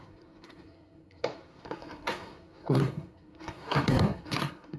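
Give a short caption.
Handheld stapler clicking shut several times as a rolled card cone is stapled, with paper handling and light knocks against the table between the clicks.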